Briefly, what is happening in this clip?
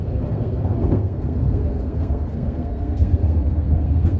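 Running noise inside a Russian Railways double-deck passenger coach.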